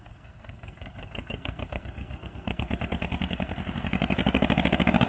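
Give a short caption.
Ursus C-330 tractor's two-cylinder diesel engine running steadily while pulling a seed drill, with an even firing beat. It is heard across several cut-together shots.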